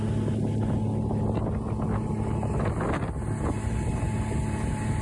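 Tohatsu outboard motor running at speed, driving a bass boat across open water with a steady low drone. Wind buffets the microphone throughout.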